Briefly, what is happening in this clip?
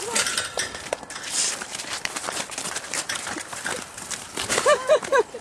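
Welsh ponies' hoofbeats, a steady patter of many hoof strikes as they move about.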